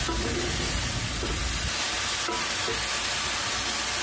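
Sliced button mushrooms sizzling steadily in hot oil in a nonstick frying pan over medium heat as they are stirred with a wooden spatula, being briefly seared, with a couple of faint scrapes of the spatula on the pan.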